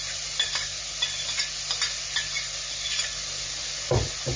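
Chopped onion sizzling steadily in a little olive oil in a stainless steel pot, with a fork clicking lightly a few times as it scrapes and stirs. A couple of low thumps near the end.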